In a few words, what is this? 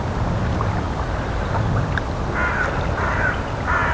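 crow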